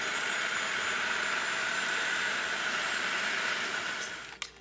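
Food processor motor running steadily as it minces fresh herbs (parsley, cilantro, green onion tops), then winding down and stopping about four seconds in.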